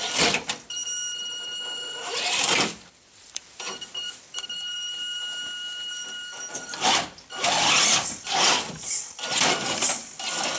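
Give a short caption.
Axial SCX10 II RC rock crawler driving slowly over rocks: its small electric motor and geartrain give a steady high whine that comes and goes with the throttle, broken by irregular clattering and scrabbling bursts as the tyres and chassis work over the stones.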